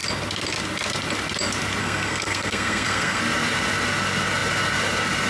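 Small metal lathe running, its chuck spinning a thin rod being machined into a new worm shaft for a clock's striking train. A quick series of sharp clicks and ticks in the first three seconds gives way to a steady running hum with a higher whine, slightly louder.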